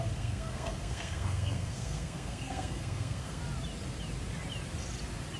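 Steady rush of water cascading down an artificial rock volcano, with a deep rumble beneath it and faint high chirps or distant voices over the top.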